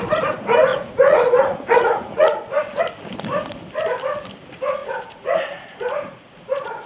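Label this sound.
dog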